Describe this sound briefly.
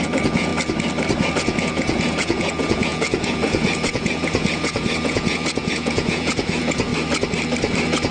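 Old stationary Ruston Hornsby-type diesel oil engine running steadily, with a fast, even rhythm of clicks.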